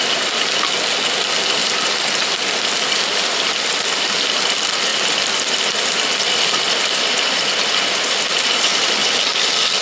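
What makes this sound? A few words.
sizzling meat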